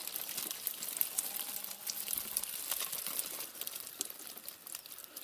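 Water streaming and dripping from a wet mesh fish trap into a metal bucket, with a patter of small minnows dropping in and the wet netting rustling; the dripping thins toward the end.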